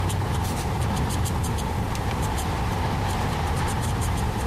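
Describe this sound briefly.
Black marker pen scratching across paper in many quick, short strokes, faint, over a steady low hum.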